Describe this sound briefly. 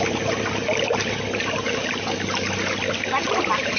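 River current swirling and lapping around a small boat's hull.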